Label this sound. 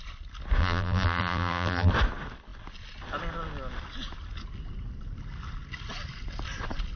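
water splashing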